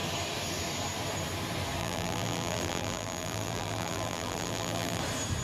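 An aircraft engine running, a loud, steady rushing roar with a faint thin high whine held above it.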